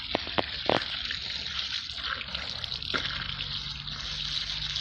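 Garden hose water jet hissing and splashing on wet ground and against an otter's face as it drinks from the stream. There are a few sharp splats in the first second and another about three seconds in.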